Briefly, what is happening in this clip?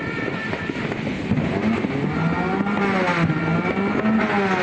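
Loud, dense outdoor noise on New Year's night.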